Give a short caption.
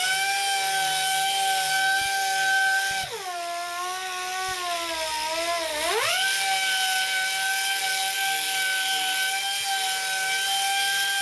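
Small pneumatic right-angle polisher with a foam pad buffing polishing compound on fresh paint.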